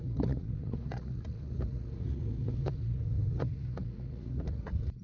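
Husqvarna Z248F zero-turn mower running with a steady engine hum while mowing tall grass, with scattered clicks and knocks throughout. The sound stops abruptly about four and a half seconds in.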